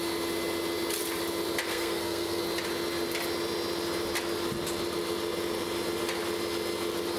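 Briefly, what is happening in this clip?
Belt-driven spice pulverizer of a combined mini rice mill running with a steady hum while hard dried turmeric roots are fed into it, crackling and rattling as they are crushed to powder.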